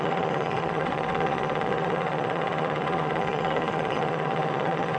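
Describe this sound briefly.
Steady hum and hiss with a constant whine that never changes, broken only by a couple of faint clicks.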